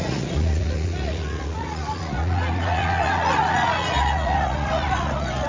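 A roadside crowd shouting and cheering, many voices overlapping and swelling about halfway through, with vehicle engines running. Beneath it is a strong, deep drone that shifts pitch in steps a few times.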